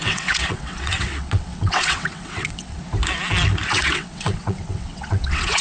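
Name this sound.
water lapping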